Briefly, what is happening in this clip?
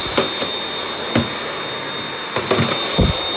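Dyson V8 Absolute cordless stick vacuum running with its fluffy soft-roller head on a wooden floor: a steady high whine over airflow hiss, nice and quiet, with scattered knocks.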